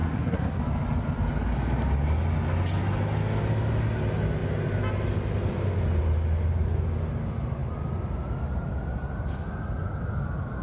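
New Flyer D40LF diesel transit bus pulling away from a stop and accelerating, its engine loud and low, with a brief dip in the engine note about halfway through. A rising whine comes in over the last few seconds.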